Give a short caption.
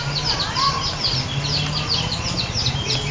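Chickens in the yard: a continuous stream of rapid, high, falling peeps, with lower drawn-out sounds underneath and scattered small clicks.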